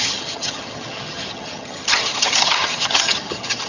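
A folded paper instruction sheet being opened out and handled, giving short, crisp paper rustles: a few about half a second in and a busier run between about two and three and a half seconds in.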